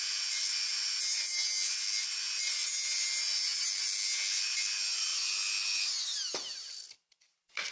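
High-pitched whine of a small electric motor spinning at speed, several tones held steady over a faint buzzing hum, then winding down with falling pitch and stopping near the end; a few small handling clicks follow.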